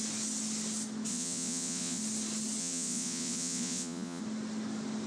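Gravity-feed air spray gun hissing as it sprays primer, with a brief break about a second in, then cutting off about four seconds in. A steady low hum runs underneath.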